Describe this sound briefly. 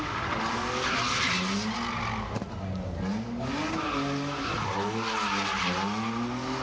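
A car drifting.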